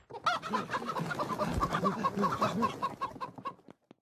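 Chicken-like clucking: a long, fast run of short clucks that trails off near the end.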